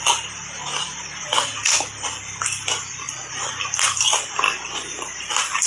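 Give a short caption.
Ice coated in matcha tea powder being bitten and crunched in the mouth.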